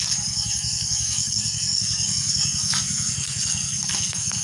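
Insects, cricket-like, chirping steadily in a high rapid pulse over a low steady rumble. A few sharp clicks come near the end, one louder than the rest.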